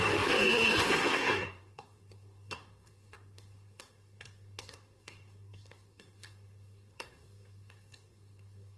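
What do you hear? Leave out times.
Kenstar Pulsar mixer grinder grinding soaked tur dal with spices into a coarse paste.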